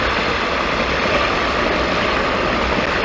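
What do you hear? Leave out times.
Passenger train running past on the rails.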